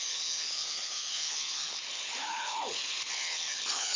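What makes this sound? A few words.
grinder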